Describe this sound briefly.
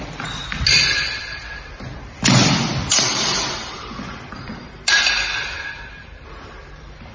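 Steel sidesword blades clashing and striking a buckler in sparring: about five sharp metallic hits that ring on briefly.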